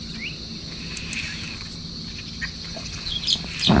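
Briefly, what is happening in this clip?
Wild birds chirping in the marsh, in repeated quick runs of short high chirps several times over.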